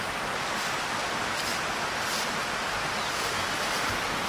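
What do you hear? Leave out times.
Wood and dry-leaf fire crackling now and then over a steady rushing outdoor background, with a few faint bird chirps.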